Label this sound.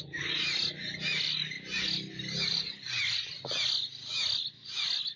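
hill myna chick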